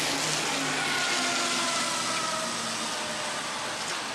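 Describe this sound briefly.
Trolleybus passing close by.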